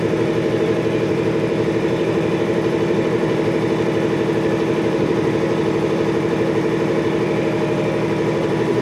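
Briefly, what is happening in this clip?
Maruti 7.5 hp air compressor running steadily, its electric motor driving the V-type piston pump with a fast, even pulsing hum.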